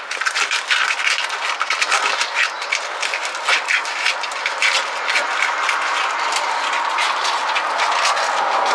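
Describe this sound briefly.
A sheet of 120 grit sandpaper being rolled up by hand.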